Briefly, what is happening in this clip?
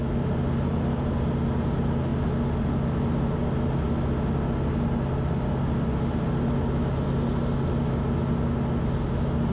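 Van's RV-12's Rotax 912 four-cylinder flat-four engine and propeller running steadily in level flight, heard inside the cockpit as an even hum of unchanging pitch.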